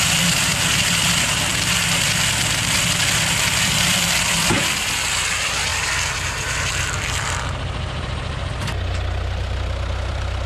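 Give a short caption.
Tractor diesel engine running steadily.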